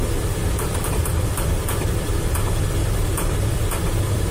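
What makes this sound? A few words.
metronome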